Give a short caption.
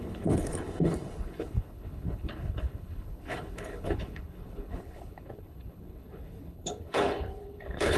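Keys jangling and a lock and door being worked.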